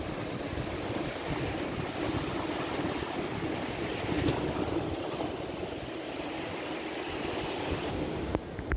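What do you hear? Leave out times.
Red Sea surf breaking and churning against the rocks at the foot of a seawall, a steady rush of water driven by strong wind, with wind rumbling on the microphone.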